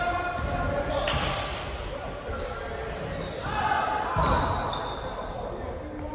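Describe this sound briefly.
A basketball bouncing and being dribbled on a hardwood gym floor, echoing in a large hall, with players' voices calling out during play.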